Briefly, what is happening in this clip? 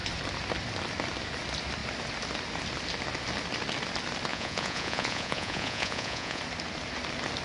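Steady rain falling on garden foliage: a constant hiss dotted with the small ticks of individual drops hitting leaves and petals.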